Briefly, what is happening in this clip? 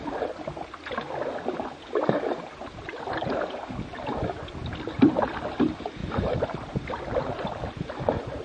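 Paddle strokes in the water beside a small plastic paddle boat.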